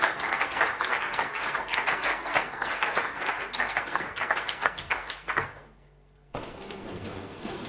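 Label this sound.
applause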